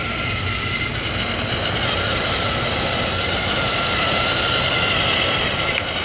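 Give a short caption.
Motor of a battery-powered Trackmaster Sir Handel toy engine whirring steadily, its wheels rattling along plastic track.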